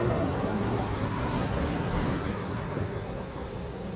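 Ocean surf breaking and rushing around the bow of a small boat as it pushes out through the waves, with wind buffeting the microphone. The rush eases slightly near the end.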